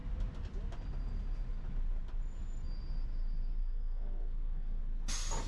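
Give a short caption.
Iveco Crossway city bus heard from inside the cabin, its engine running with a steady low rumble while the bus waits in traffic.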